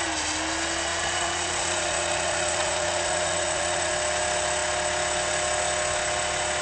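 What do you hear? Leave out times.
Freightliner hi-rail dump truck's diesel engine idling.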